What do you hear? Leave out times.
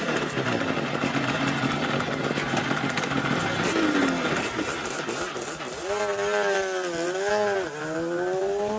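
Yamaha RD500LC's water-cooled V4 two-stroke engine accelerating hard through the gears, its pitch climbing and dropping back at each shift.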